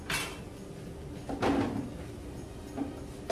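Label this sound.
knife chopping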